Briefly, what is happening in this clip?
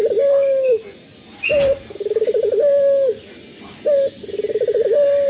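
A male Barbary dove (ringneck dove) cooing over and over, about six calls.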